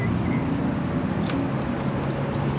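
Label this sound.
background hum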